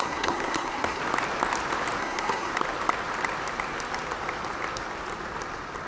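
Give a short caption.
Large audience applauding.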